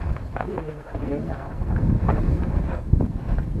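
Indistinct talking, with a low rumble of wind on the microphone.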